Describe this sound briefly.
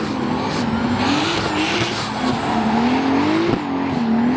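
Turbocharged BMW drift car's engine revving up and down again and again under throttle while its rear tyres spin and screech through a drift, leaving heavy tyre smoke.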